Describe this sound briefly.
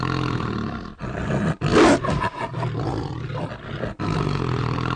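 A wolf growling low and continuously.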